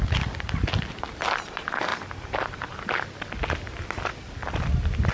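Footsteps of a person walking in flip-flops on a sandy, gravelly dirt path: an uneven run of soft slaps and light crunches.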